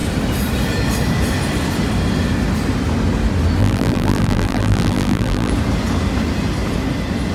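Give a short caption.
A train rolling past on the tracks: a steady rumble of wheels on rail that slowly fades as it moves away.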